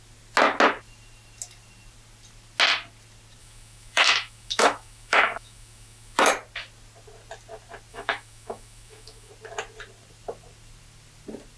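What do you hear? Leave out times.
Small metal bandsaw parts (bolts, guide blocks and bearings) clinking and knocking as they are taken apart by hand and set down on a wooden workbench, in irregular sharp taps.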